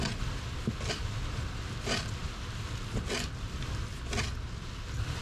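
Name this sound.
knife chopping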